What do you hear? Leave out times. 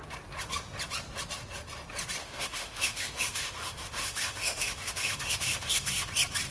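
A detailing brush scrubs soapy wheel spokes, with scattered sharp clicks of the brush against the rim.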